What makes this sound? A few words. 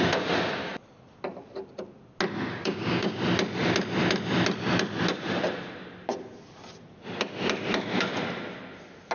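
hammer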